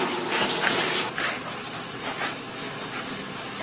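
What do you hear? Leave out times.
Gloved hands coating bread slices: soft pats and ticks as breaded slices are set on a metal tray.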